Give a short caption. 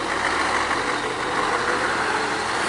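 Scania R500 V8 diesel truck driving past.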